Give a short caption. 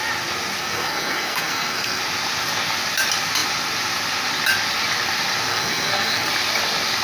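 Coconut-milk curry gravy simmering with a steady hiss in a metal karahi, while a spatula stirs and scrapes with frequent clicks against the pan and shrimp koftas are slid in from a plate.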